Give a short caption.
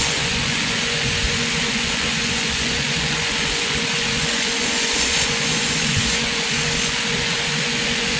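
Old cast-iron wood lathe running steadily with a wooden bowl spinning on it: an even motor hum under a hiss.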